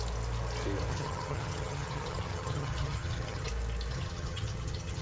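Stuffed bitter gourds (bharwa karela) frying in oil in a covered pan: a steady sizzling hiss with scattered small crackles, over a steady low hum.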